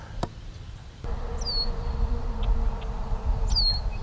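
Baitcasting reel cranked in a steady whir that starts about half a second in, with two short high chirps that fall in pitch.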